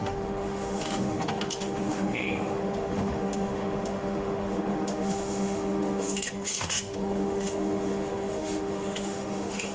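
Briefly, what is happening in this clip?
Scattered metal clinks and knocks of globe valve parts being handled and fitted together in a bench vise, over a steady machinery hum.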